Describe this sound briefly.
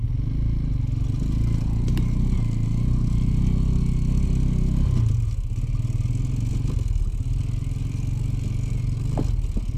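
A Soviet two-stroke motorcycle engine running while riding off-road. The engine note rises and falls with the throttle, with some clattering over the rough track.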